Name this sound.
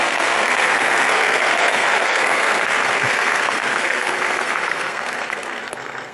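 audience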